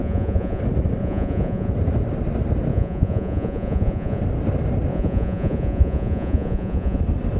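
Steady rush of wind and engine noise from a motorcycle riding at road speed. From about three and a half seconds in, faint high ticks come in a regular rhythm of about three a second.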